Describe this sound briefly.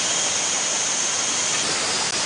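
Steady rushing of a rainforest stream and waterfall.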